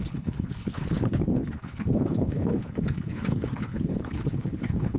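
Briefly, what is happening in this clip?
Team of Brabant draft horses walking in harness, pulling a riding two-way plow through heavy soil: a steady run of hoofbeats, with clinks from the harness and trace chains.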